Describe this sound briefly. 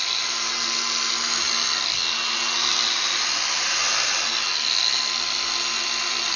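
Milwaukee M18 FUEL cordless 125 mm angle grinder with a cut-off disc fitted, switched on and running free with no load.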